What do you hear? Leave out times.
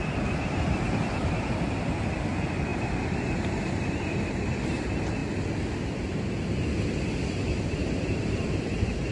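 Ocean surf breaking and washing onto the beach below a pier, a steady rushing noise mixed with wind on the microphone.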